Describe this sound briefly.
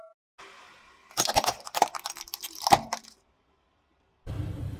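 Plastic toys cracking and crunching under a car tyre, in several separate bursts with short silent gaps between them, the later ones over a low rumble.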